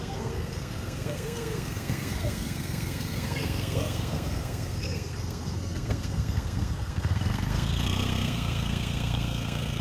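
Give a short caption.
Roadside outdoor ambience.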